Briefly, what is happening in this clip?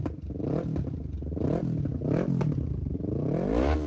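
Yamaha R3's parallel-twin engine revved in a series of quick throttle blips, about six.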